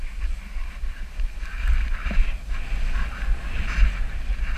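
Snowboard sliding through soft snow with a steady hiss, and wind buffeting the action camera's microphone in a low rumble. A couple of sharp knocks come near the end.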